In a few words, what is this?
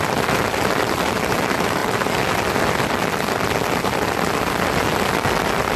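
rain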